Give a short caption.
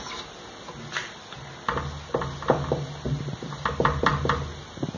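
Whiteboard marker writing on the board: a string of short squeaks and taps as letters are stroked out.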